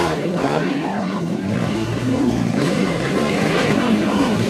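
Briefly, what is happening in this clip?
Racing motorcycle engines revving up and down as the bikes pass on a dirt motocross track, the pitch rising and falling over and over.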